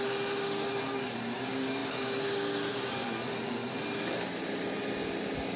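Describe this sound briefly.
Sharp Twin Energy upright vacuum cleaner running on carpet: a steady motor hum and airflow rush whose pitch wavers up and down repeatedly as the load changes with the nozzle being pushed back and forth.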